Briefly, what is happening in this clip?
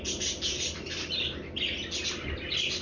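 Budgerigars chirping and chattering in quick, busy high twitters.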